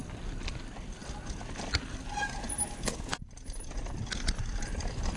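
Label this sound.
wind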